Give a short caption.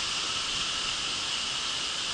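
A steady insect chorus, a constant high-pitched buzzing, over the even hiss of a shallow stream.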